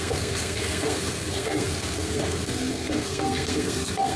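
Sliced onions sizzling in oil in an aluminium pressure cooker as a wooden spatula stirs them, knocking and scraping against the pot about five times, loudest near the end. The onions are frying to a light brown.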